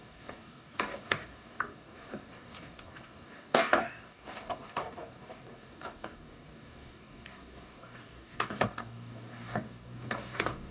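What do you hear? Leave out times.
White plastic spatula tossing sliced mushrooms, red onion and cucumber in a stainless steel bowl, with irregular clicks and knocks of the spatula against the metal.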